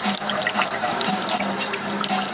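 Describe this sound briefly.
Water dripping and trickling from a water butt's tap in irregular drops and small splashes.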